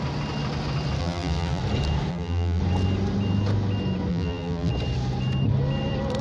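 Vehicle engine running steadily while driving, heard from inside the cabin. A thin high-pitched beep repeats about twice a second over it.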